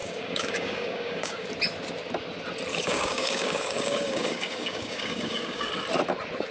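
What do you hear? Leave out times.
Coolant being poured through a funnel into a Toyota Prius's coolant reservoir while the cooling system is refilled after a water pump replacement.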